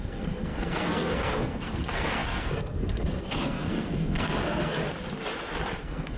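Wind buffeting the microphone with a low rumble during a fast descent, under the hiss of ski or snowboard edges scraping packed groomed snow. The scrape swells with each turn, about every second or so.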